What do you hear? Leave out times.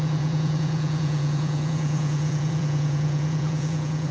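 Vehicle engine idling with a steady, low, even hum.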